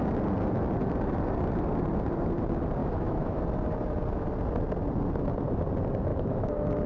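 Sport motorcycle engine running at steady highway speed under heavy wind rush, its tone faint beneath the wind. Near the end the engine note steps up to a higher pitch.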